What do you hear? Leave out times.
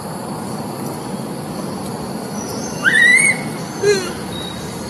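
Newborn macaque crying.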